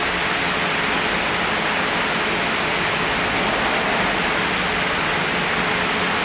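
A steady, even hiss with a faint steady hum underneath, holding the same level throughout.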